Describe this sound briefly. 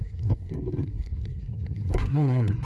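Loud low underwater rumble of water moving around a snorkeler's camera.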